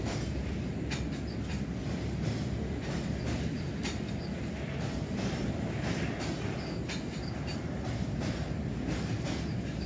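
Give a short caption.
Freight train of empty tank wagons rolling past across a railway bridge: a steady rumble with repeated clicks of the wheels over the rail joints.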